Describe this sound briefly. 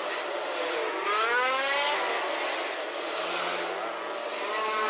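An engine revving, its pitch gliding up and down several times over a steady hiss.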